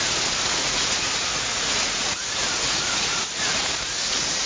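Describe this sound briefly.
Electric angle grinder with a sanding disc on a backing pad, running and sanding a pine board.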